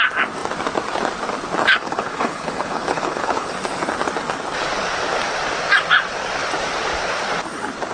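Small Pomeranian giving short, high yips, three times, over the steady hiss of rain falling on the campsite.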